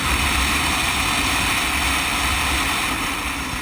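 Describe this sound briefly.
Steady rush of wind on a motorcycle-mounted camera's microphone at highway speed, over a low drone of engine and tyre noise.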